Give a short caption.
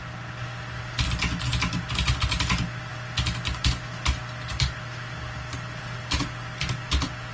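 Typing on a computer keyboard.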